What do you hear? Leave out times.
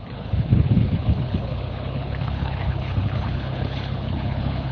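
Off-road 4x4's engine revving, its pitch rising and falling. After a sudden cut it runs steadily at a low idle, with a few knocks soon after.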